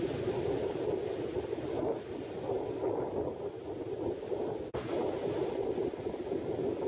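Strong gusty wind buffeting the microphone in an uneven, fluttering rush, over surf breaking on the beach.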